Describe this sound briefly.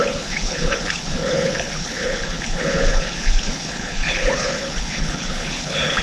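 Water gurgling and lapping against a camera housing that bobs at the surface of a lake.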